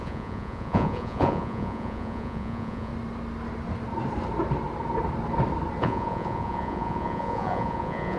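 Tobu 10030 series electric train running, heard from inside the car: a steady whine from its chopper control, held tones with a higher one joining in the second half. Wheels clack sharply over rail joints a few times, early on and again around the middle.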